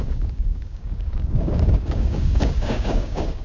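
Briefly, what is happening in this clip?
Snowboard riding through powder snow, with heavy wind buffeting the action camera's microphone throughout.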